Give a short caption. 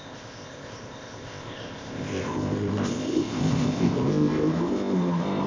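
London Underground D78 stock train pulling away from a platform.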